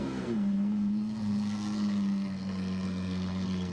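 Lamborghini Aventador's V12 engine running at low revs with a steady, even note. There is a slight rise and fall in pitch at the start.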